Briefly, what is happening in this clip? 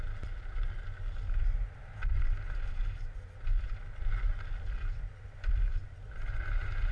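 Wind buffeting the microphone of a helmet camera on a downhill mountain bike ride over dirt jumps.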